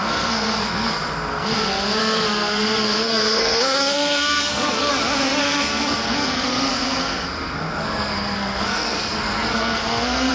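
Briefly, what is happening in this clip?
Nitro RC monster truck's small two-stroke glow engine running as the truck is driven around, its pitch rising and falling with the throttle.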